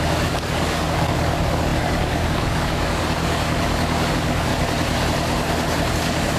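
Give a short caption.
Ship's diesel engines running steadily with a low, even hum, over a continuous wash of water.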